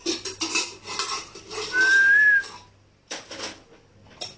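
Metal kitchen utensils clattering, then a short, slightly rising whistle over a rush of hiss, the loudest sound here, lasting under a second. A few more clacks follow.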